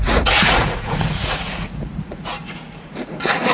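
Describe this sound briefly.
Toyota pickup's engine, heard close by the tailpipe, revving up and falling back several times as the rear tyre spins in deep snow, the truck stuck and trying to pull out.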